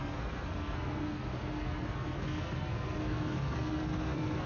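City street traffic: vehicle engines running with a steady low hum over road noise.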